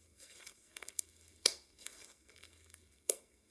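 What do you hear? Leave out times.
Soft clay-topped slime with rainbow foam beads being stretched, folded and squeezed by hand. It gives irregular sticky pops, crackles and snaps, a few of them sharp and loud.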